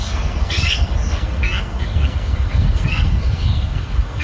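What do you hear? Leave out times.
Birds calling: many short, high chirps falling in pitch, repeated throughout.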